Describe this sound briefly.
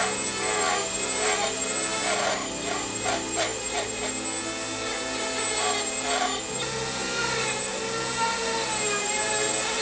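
Flex-shaft Dremel rotary tool running at high speed against white pine, its whine wavering up and down in pitch as the bit bears into the wood to shape and undercut the carved scales.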